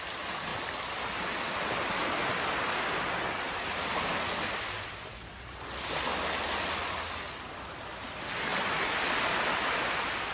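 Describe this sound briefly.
Small waves washing up a sandy beach and drawing back, the surf swelling and fading several times, with one sharper splash late on.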